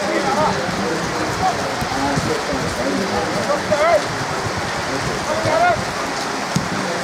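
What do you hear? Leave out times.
Steady rain, with scattered voices calling out now and then above it.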